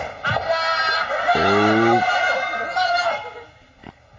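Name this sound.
mallet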